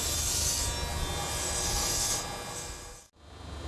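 Kintetsu 3200 series electric train running at low speed, its Mitsubishi GTO-VVVF traction gear buzzing as steady thin tones over the running noise. The sound fades and breaks off abruptly about three seconds in, then quieter train noise resumes.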